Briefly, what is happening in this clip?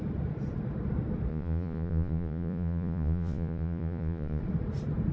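Steady low rumble of tyre and engine noise inside a moving car's cabin.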